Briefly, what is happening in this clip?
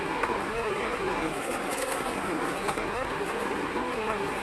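A steady, even hiss.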